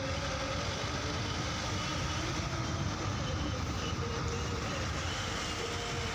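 Steady road-vehicle noise on the move: a loud, continuous engine and road rumble with no distinct events.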